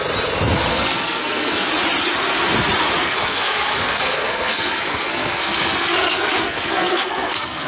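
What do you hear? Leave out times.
A homemade tracked mech-style vehicle running.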